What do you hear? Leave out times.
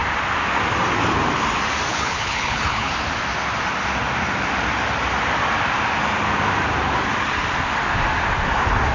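Airbus A380's jet engines running with a steady rushing roar as the airliner comes in to land.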